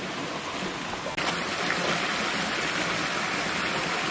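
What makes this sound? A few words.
stream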